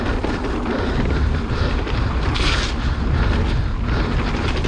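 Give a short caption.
Wind rushing over the microphone of a camera on a mountain bike riding down a dirt trail, with the tyres rolling and the bike rattling over bumps. A few sharper knocks stand out.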